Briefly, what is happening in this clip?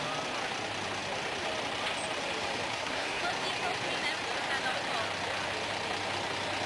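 Diesel engine of a large crane truck running at low speed as it rolls slowly past, with a steady low hum, amid crowd chatter.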